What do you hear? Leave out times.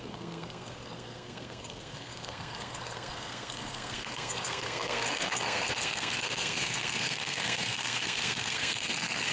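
N scale model train running past close by, its wheels making a fast run of fine clicks and a rattle on the track.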